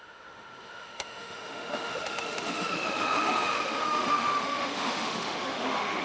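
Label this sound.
electric train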